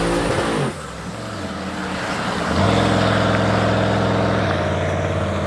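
Twin-turbo Chevrolet Silverado at full throttle on a drag-strip pass, engine note and a high turbo whine running, cutting off sharply about a second in as the throttle closes. From about three seconds in a loud, steady engine drone takes over.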